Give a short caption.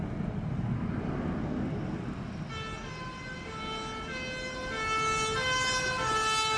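Jet aircraft engine noise runs loudly with a slow swell.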